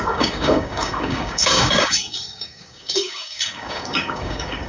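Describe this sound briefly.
Close-up eating sounds: a person chewing and biting crispy fried pork belly and pork.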